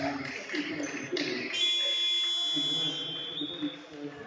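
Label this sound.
buzzer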